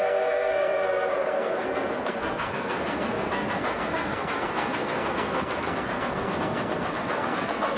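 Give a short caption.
Narrow-gauge train running, heard from an open car window: a steady rumble with wheels clicking over the rail joints.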